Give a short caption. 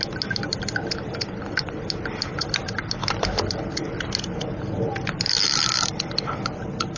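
Fishing reel clicking irregularly as a hooked fish is played and line is wound in.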